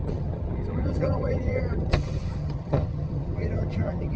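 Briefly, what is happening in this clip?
Tractor-trailer's diesel engine and road noise heard from inside the cab while driving, a loud steady low rumble.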